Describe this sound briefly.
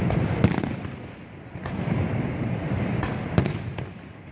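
Aerial fireworks shells bursting.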